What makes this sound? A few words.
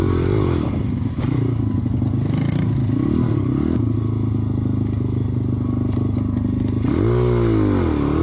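motorcycle engine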